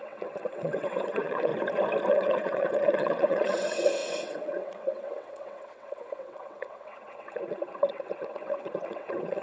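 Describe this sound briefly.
Scuba diver's regulator breathing heard underwater: exhaled bubbles rise in three long bubbling swells, with quieter stretches between them.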